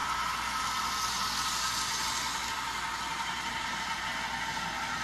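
A steady mechanical whir with a few faint held tones, unchanging in level throughout.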